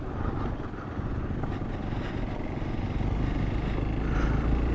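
Hero XPulse 200 single-cylinder motorcycle engine running steadily at low road speed on a rough gravel road, heard from the rider's seat under a haze of tyre and wind noise.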